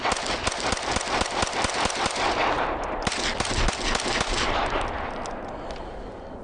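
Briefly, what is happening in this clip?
Glock 9mm pistol rapid-fired with 115-grain FMJ ammunition.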